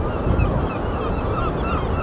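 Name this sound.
birds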